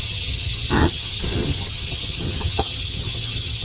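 Steady high chirring of an evening insect chorus, with a short low grunt about a second in.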